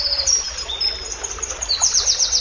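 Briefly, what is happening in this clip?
Forest birdsong.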